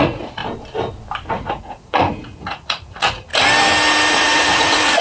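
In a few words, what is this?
cordless drill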